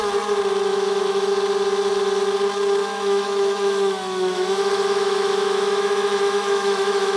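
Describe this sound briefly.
Small quadcopter's four 2300 kV brushless motors and 5x3 carbon props whining loudly as it takes off from the grass and flies low, heard close up from the onboard camera.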